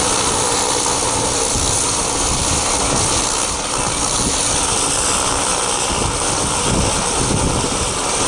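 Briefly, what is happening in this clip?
Gas-engine pressure washer running steadily, with the constant hiss of its spray wand blasting water onto clay roof tiles to clean them.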